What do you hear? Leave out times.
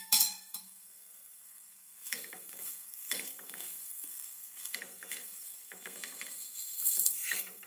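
Steel spatula scraping and clicking irregularly against a flat metal tawa while a methi thepla fries in oil, with faint sizzling.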